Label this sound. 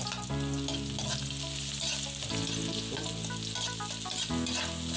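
frying food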